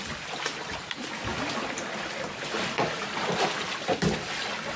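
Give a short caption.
Water splashing around sit-on-top plastic kayaks.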